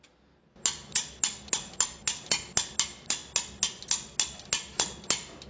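A torque wrench's ratchet head clicks in a quick, even run of about four or five clicks a second. It is running a nut down a head stud to clamp a torque plate onto the engine block before honing.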